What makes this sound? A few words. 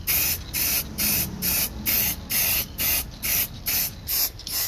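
spray can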